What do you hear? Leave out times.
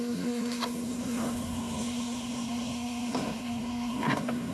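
Steady electrical hum from TIG welding equipment, with a few light clicks.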